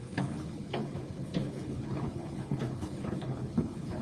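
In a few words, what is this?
footsteps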